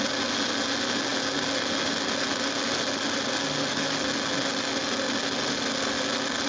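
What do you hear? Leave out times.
Milling machine running, its cutter milling a helical groove in a worm-shaped workpiece that a geared dividing head turns as the table feeds by hand. A steady hum under an even hiss, with no change in pace.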